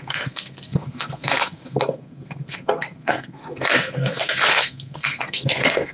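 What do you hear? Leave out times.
Upper Deck SP Game Used hockey card box being torn open by hand and its contents pulled out.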